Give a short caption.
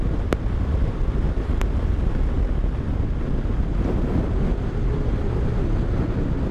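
Wind rushing over the microphone of a moving vehicle at steady road speed, with engine and road rumble underneath. Faint ticks come through now and then.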